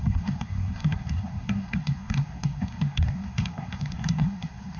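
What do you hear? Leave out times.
Raindrops striking a GoPro dome housing right over the camera's microphone: an irregular patter of close taps and small thuds.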